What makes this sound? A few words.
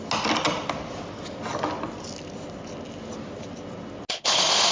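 power drill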